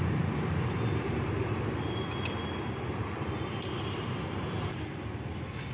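Steady low background rumble with a constant high hiss, and a few light metallic clicks as parts on the engine's cylinder head are handled; the sharpest click comes about three and a half seconds in.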